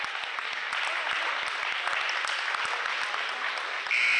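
Gym crowd applauding, with many sharp claps. About three and a half seconds in, a loud basketball scoreboard buzzer starts, a steady high tone.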